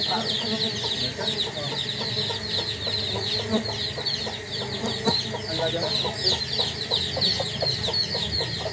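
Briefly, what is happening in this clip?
A steady, fast, high-pitched chirring of insects runs under chickens clucking in the background.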